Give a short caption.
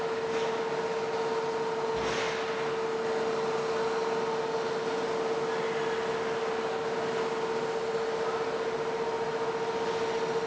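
Automatic quilt seaming and turning machine running, its drive motors giving a steady whine over mechanical noise.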